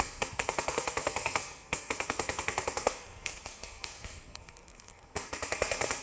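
Paintball markers firing in rapid bursts, about ten shots a second: a long burst, a shorter one right after, and another brief burst near the end.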